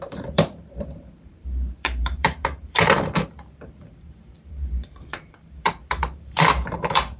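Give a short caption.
Plastic toy food pieces and toy kitchen parts clicking and clacking as they are picked up and set down on plastic trays and baskets: irregular sharp taps, with a few louder knocks.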